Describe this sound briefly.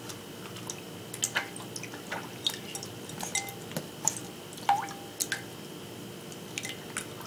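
A Pomeranian puppy pawing in the water of a ceramic bowl.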